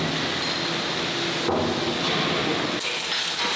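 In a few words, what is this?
welding tools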